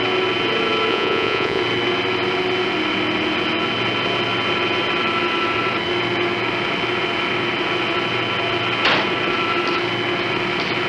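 Steady mechanical hum of heavy machinery in a pump room, several held tones over an even rushing noise, with a single sharp click about eight and a half seconds in.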